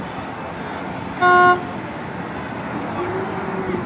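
A single short horn toot, lasting about a third of a second and coming about one and a half seconds in, over steady outdoor background noise with faint distant voices.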